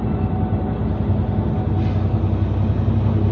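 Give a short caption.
A bus engine running steadily as heard from inside the cabin, a low hum with road noise.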